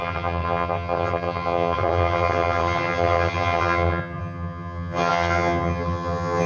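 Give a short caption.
Diesel freight locomotive horns sounding a series of chord blasts.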